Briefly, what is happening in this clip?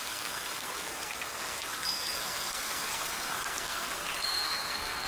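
Steady hiss of running or falling water, like a forest stream or rain.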